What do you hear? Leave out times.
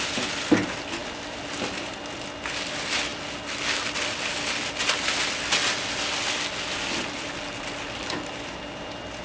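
Plastic wrapping bag rustling and crinkling in irregular bursts as it is slit open and pulled off a machine, with a few sharp clicks and knocks of handling.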